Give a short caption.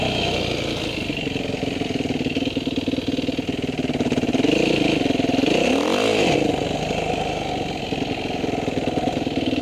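Off-road motorcycle engine running at low revs.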